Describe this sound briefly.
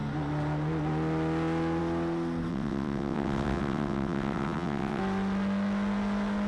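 Onboard sound of a 1987 Honda CRX Si race car's four-cylinder engine at full throttle, with road and wind noise underneath.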